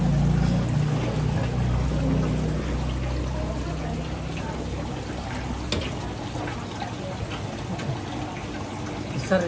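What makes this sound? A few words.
water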